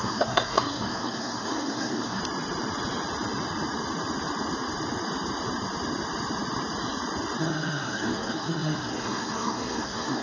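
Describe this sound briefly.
Gas camping stove burner hissing steadily under a metal pot.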